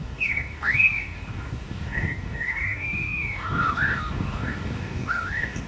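Pied currawongs calling: a run of whistled notes that rise and fall in arches, overlapping and sometimes coming in quick series, from about half a second in until near the end.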